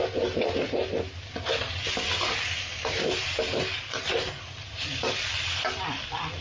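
Metal spatula scraping and knocking against a wok in quick strokes, stir-frying rice and duck that sizzle in the hot pan. The strikes are fast and ringing for the first second or so, then come more sparsely over the sizzle.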